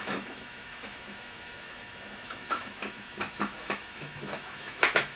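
A large plastic water jug handled and its cap twisted open, with a scattered series of faint plastic crackles and clicks, most of them in the second half.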